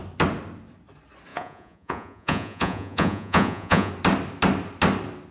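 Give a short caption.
Metal-headed hammer tapping beech Domino tenons down into their mortises in a hardwood board.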